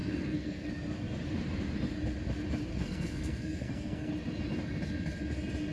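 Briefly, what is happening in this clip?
Tank cars of a crude oil freight train rolling past on the rails: a steady, loud rumble of wheels on track with a steady hum running through it.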